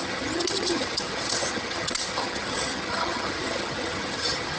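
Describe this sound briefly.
Dry twigs and grass snapping and crackling in a small wood fire, a scatter of sharp cracks over a steady rush of flowing stream water.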